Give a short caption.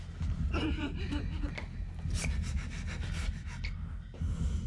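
Rubbing and scuffing noises with breathing, over a steady low rumbling drone.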